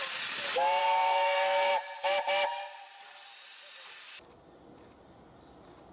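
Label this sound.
steam locomotive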